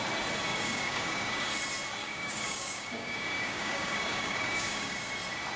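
Steady workshop machinery noise with a constant high whine, swelling now and then into a brief hiss.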